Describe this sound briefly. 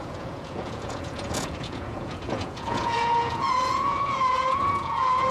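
Grand Supercart, an open rail cart, rolling along the track with scattered clicks of steel wheels over the rails.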